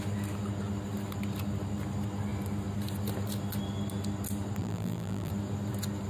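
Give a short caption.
Foil-and-plastic medicine packet being handled and torn open by hand, giving scattered sharp crinkles and clicks.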